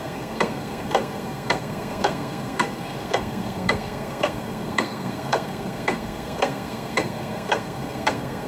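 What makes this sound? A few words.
wall clock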